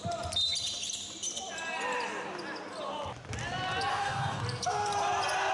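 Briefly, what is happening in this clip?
Live basketball game sounds in a large gym: a basketball bouncing on the hardwood floor, shoes squeaking, and players and spectators calling out, all echoing around the hall.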